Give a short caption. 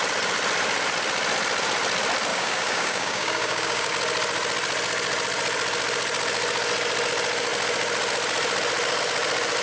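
Ursus C-330 tractor's two-cylinder diesel engine running steadily while pulling a manure spreader that is throwing out manure.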